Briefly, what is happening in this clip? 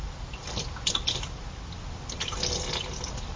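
Old, dark automatic transmission fluid draining from the transmission pan's drain hole into a catch pan, with irregular drips and splashes over a steady low background rumble.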